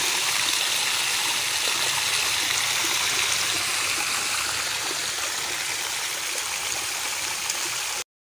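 Steady hiss of water spraying out from the base of a tubewell pump head, groundwater forced up after continuous rains. It fades slightly, then cuts off suddenly near the end.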